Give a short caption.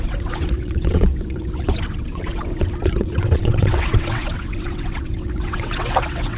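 Small sea waves lapping and splashing at the shore in quick, uneven washes, over a low steady rumble and a faint steady hum.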